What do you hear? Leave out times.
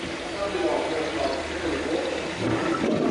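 Water running steadily from a mixer tap into a kitchen sink bowl and draining down the plughole.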